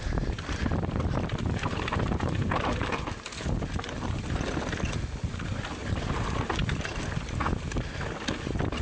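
Wind buffeting the microphone and a downhill mountain bike clattering over rough trail at speed, a loud, continuous rumble with a brief dip about three seconds in.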